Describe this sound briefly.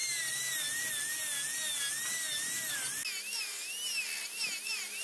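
A low hum.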